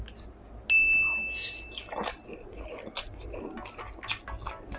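A single bright ding about a second in, ringing and fading over a second or so, followed by soft chewing and slurping of a mouthful of instant fried noodles.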